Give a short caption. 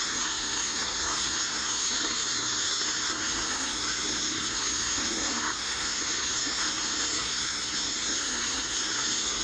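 Abrasive media blaster's nozzle running without pause: a steady hiss of compressed air and grit striking the bare sheet steel inside a Mk1 Ford Transit van's cargo body.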